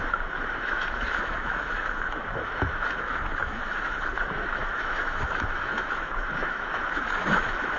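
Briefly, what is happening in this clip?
Steep-creek whitewater rushing around a kayak as it runs the rapids: a steady loud wash of water, with scattered knocks and splashes.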